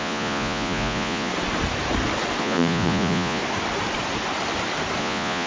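Erawan waterfall's cascades rushing steadily, an even hiss of falling water. A short voiced sound comes about three seconds in.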